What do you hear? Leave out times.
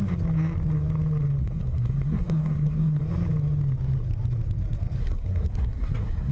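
Skoda Felicia rally car's engine heard from inside the car under hard driving, its note repeatedly rising and falling with the throttle and gear changes.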